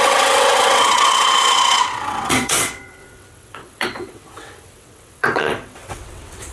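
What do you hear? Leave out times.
Milling machine cutting into a steel block with a coated cutter, a steady cutting noise. After a quiet stretch with a few clicks of the tool being handled.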